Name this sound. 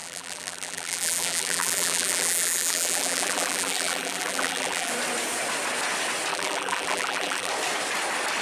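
freight train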